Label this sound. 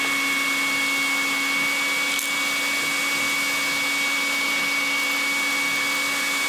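shop vacuum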